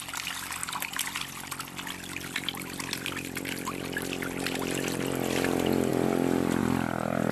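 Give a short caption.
A crowd of Sangkuriang catfish splashing and churning at the water surface in a feeding frenzy as feed pellets are scattered among them.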